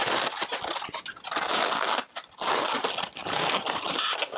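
Inflated latex twisting balloons rubbing and scrunching against each other as they are squeezed and pressed by hand, settling the round eye balloon firmly into the balloon fish. The rubbing comes in dense stretches, broken by two brief pauses around the middle.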